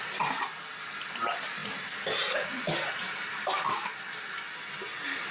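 A person coughing again and again in short fits, set off by a mouthful of dry cinnamon powder. The coughs ease off in the last two seconds.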